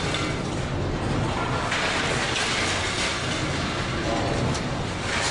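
Industrial ambience in the basement scrap area of a General Motors stamping plant: a steady low machinery rumble, with louder noisy bursts from the machinery about one and a half seconds in and again near the end.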